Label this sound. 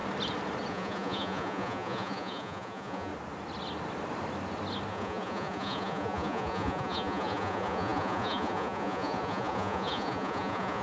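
diesel locomotive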